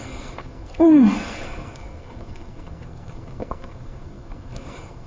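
A woman eating bread topped with cottage cheese and peach, chewing with her mouth closed. About a second in she gives a short falling 'mm' hum, and near the end there is a short breath.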